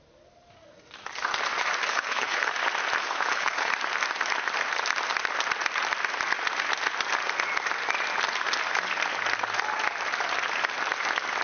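An audience clapping. After a short hush the applause starts suddenly about a second in and keeps on loud and steady.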